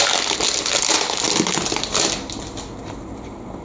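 A Magic: The Gathering booster pack's foil wrapper crinkling as it is handled. The crackle dies down about two seconds in.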